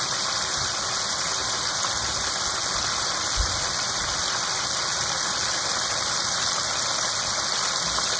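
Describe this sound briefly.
Chicken pieces deep-frying in a wok of hot oil: the steady, dense sizzle of oil bubbling around the pieces.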